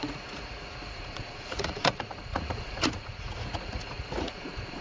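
A few sharp clicks and knocks of fishing gear being handled aboard a boat, the loudest about two and three seconds in, over a low steady rumble and a faint steady hum.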